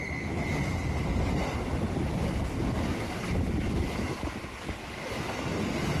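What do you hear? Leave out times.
Container freight wagons rolling past close by, their wheels clattering over the rails.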